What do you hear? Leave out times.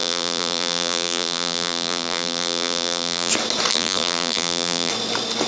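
A kitten scrabbles and bats at a string on a bedspread, making light rustles and scattered sharp taps.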